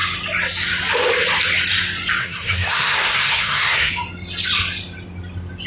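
Pencil rubbing across paper in repeated shading strokes, each a scratchy hiss of about a second, growing fainter near the end, over a low steady hum.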